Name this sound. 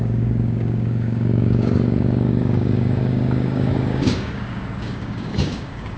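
motor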